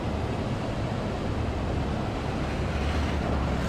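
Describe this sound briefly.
Steady rushing noise of wind on the microphone.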